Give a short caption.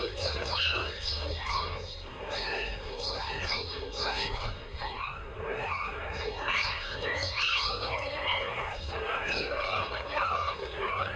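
A litter of eight newborn puppies crying and whimpering: many short, high, rising-and-falling squeaks overlapping without pause.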